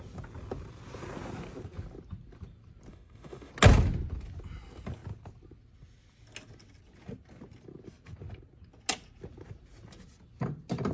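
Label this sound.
car engine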